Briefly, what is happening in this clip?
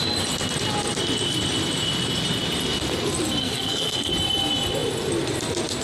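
A flock of Indian high flyer pigeons cooing, many soft wavering coos overlapping, with thin high-pitched whistling tones over them at times.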